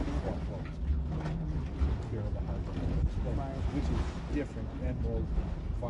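Dragon's Mouth Spring, a hot spring in a steaming cave: water sloshing and splashing around inside with an irregular low rumble, and one sharp thump about three seconds in.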